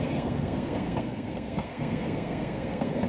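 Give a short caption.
Narrow-gauge railway passenger carriages rolling past close by, their wheels making a steady rumble on the rails.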